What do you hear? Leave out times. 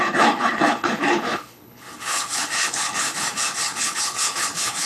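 A hand file rasping across the grip of a wooden rifle stock in quick back-and-forth strokes.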